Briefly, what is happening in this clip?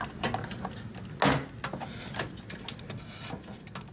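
Scattered clicks and knocks from an Aorus graphics card and the metal PC case being handled as the card is fitted into its slot and fastened to the chassis.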